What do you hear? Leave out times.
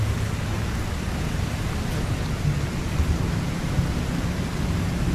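Steady rain falling on a wet street, with the low hum of motor vehicles underneath.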